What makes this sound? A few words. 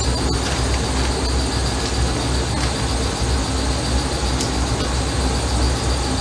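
hand tool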